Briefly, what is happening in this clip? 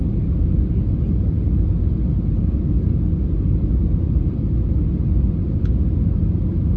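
Steady low rumble of an airliner in flight, heard inside the cabin at a window seat: engine noise and rushing air during the descent on the landing approach.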